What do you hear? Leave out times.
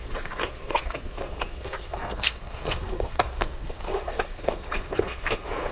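Close-miked biting and chewing of linked Vienna sausages: a steady run of rapid wet mouth clicks and squelches.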